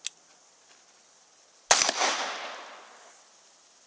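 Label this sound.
revolver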